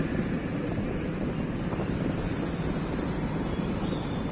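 Wind buffeting the microphone over the steady rumble of a moving vehicle.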